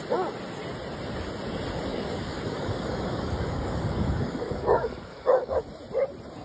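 Dogs barking and yipping in play: a short bark right at the start and another about half a second in, then a quick run of four barks a little past the middle, over the steady wash of surf.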